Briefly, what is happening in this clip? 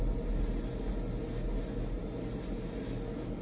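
Airbrush spraying paint onto a small model car part, a steady hiss over the low rumble of the spray booth's extractor fan.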